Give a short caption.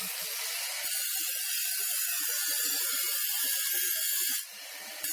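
Grinder worked against the steel sheet metal of a VW bus body: a loud, hissing grind in several passes, with short breaks between them as it is lifted off and set back on.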